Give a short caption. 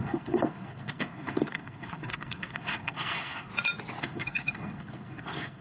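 Close-up eating sounds: chopsticks clicking and scraping against a plate of rice, with mouth noises from chewing. The taps come irregularly, with a few sharper ones.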